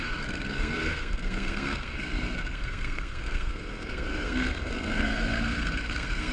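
Dirt bike engine accelerating through the gears while riding, its pitch climbing and dropping back at each shift, then a long steady rise. Wind rumbles on the microphone underneath.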